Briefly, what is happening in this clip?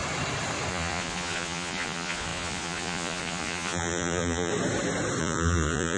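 Steady rush of falling and splashing water in a spring-fed pool, from a small cascade and fountain jets.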